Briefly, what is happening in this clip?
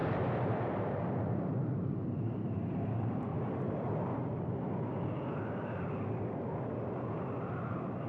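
A large explosion: a sudden blast.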